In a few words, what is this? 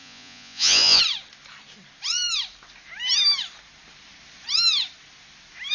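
kitten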